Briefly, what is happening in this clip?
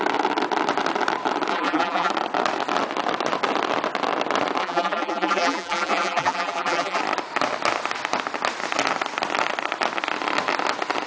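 Fireworks display going off without a break: a dense, continuous crackle of many pops and bangs.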